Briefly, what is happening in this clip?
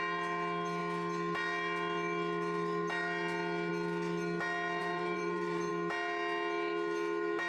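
Temple bells ringing loudly and without a break, struck over and over.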